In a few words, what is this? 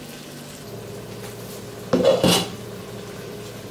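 frying pot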